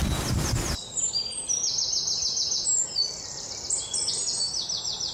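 Firewood being stoked in an open fire under a large cooking pot: a noisy rumble with low knocks for about a second and a half. It then cuts off abruptly to birds chirping in quick, repeated high trills.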